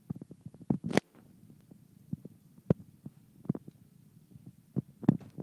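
A parrot's beak working a hanging wooden cage toy: irregular clicks and knocks of beak on wood, the loudest near the end.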